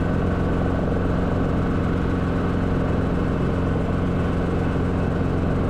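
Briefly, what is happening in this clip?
Schweizer 269C-1 helicopter's four-cylinder Lycoming piston engine and rotors running at a steady speed: a loud, constant drone with a strong low hum and no change in pitch.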